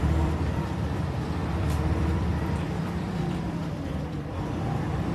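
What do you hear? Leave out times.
Scania N94UD double-decker bus's five-cylinder diesel engine running, heard from inside the lower deck, its note rising and falling.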